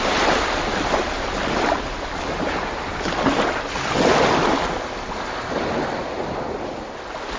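Sea waves washing in, a steady roar of surf rising in several surges a few seconds apart and slowly growing quieter toward the end.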